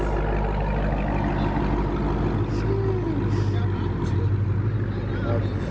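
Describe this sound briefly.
Widebody Dodge Challenger's V8 idling steadily through its exhaust, heard from behind the car.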